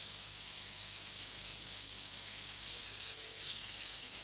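Steady high-pitched insect trill, with a few faint falling whistles over it.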